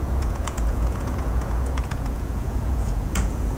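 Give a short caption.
Typing on a laptop keyboard.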